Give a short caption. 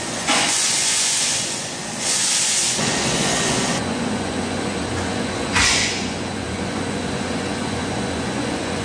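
Coffee roaster at the drop: roasted beans pour from the drum and rattle in the perforated cooling tray under its stirring arms, over the steady rush of the cooling fan.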